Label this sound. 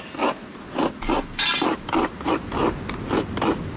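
coconut scraper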